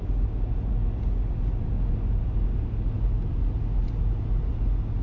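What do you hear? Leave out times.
Steady low rumble of engine and road noise inside the cab of a 2024 Ford F350 Super Duty with the 7.3-litre gas V8, cruising at highway speed.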